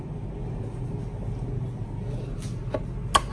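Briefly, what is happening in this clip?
Scattered clicks and knocks of a retro Belgian waffle maker being handled, its hinged lid opened and lowered, over a steady low hum.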